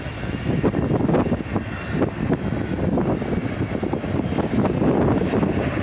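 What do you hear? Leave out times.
A fast freight train's cars passing close by: a loud, continuous rumble and rattle of steel wheels on rail, with frequent sharp clicks and clanks. Double-stack container well cars give way to autorack cars.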